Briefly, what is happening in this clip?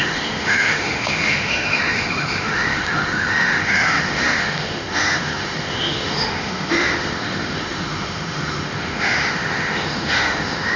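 Crows cawing repeatedly.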